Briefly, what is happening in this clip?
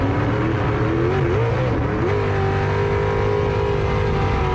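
Racing jet boat's engine running at speed over a steady low rumble of hull and water.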